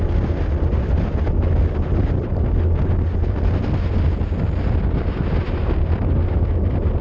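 Wind buffeting the microphone of a camera on a bicycle descending at speed: a loud, steady low rumble with a rushing hiss over it.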